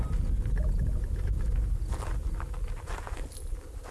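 Wind buffeting the microphone: a low, uneven rumble that eases off over the second half, with a few faint clicks or knocks between two and three and a half seconds in.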